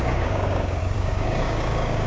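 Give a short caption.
Adventure motorcycle engine running at steady throttle while the bike is ridden along a dirt trail, with a heavy low rumble throughout.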